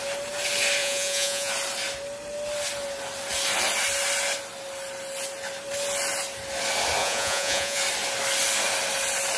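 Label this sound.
vacuum cleaner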